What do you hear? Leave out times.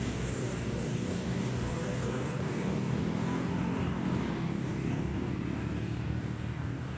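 Uphill road traffic: a loaded dump truck's diesel engine labouring on the climb as motorcycles pass, with a steady low engine drone.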